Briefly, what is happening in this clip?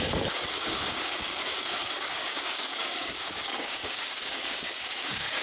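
Oxy-LPG cutting torch hissing steadily as it cuts through thick steel bucket plate.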